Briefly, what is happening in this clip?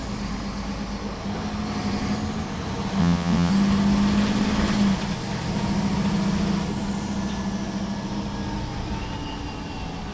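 Solaris Urbino III 12 city bus heard from inside while it drives, its engine running steadily.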